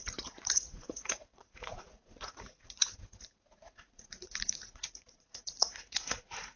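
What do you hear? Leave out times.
Close-miked eating sounds: biting and chewing chicken masala curry, a dense run of short sharp mouth sounds.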